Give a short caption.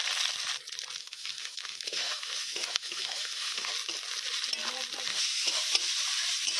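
Panch phoron and ginger-garlic paste sizzling in hot oil in a pan while being stirred, with the spoon knocking and scraping against the pan now and then.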